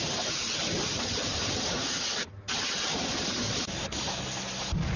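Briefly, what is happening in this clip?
Detailing brushes scrubbing a soapy alloy wheel, rapid back-and-forth rubbing strokes in long spells.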